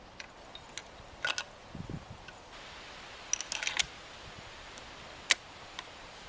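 Scattered sharp clicks and clatter from a Savage Model 10 bolt-action rifle being handled between shots, with a cluster of clicks around three and a half seconds in and the loudest single click about five seconds in.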